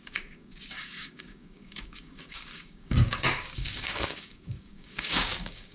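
Scissors snipping through a sheet of self-adhesive felt, then crinkling and rustling of the sheet's plastic sleeve and backing paper as it is handled, loudest about three seconds in and again near the end.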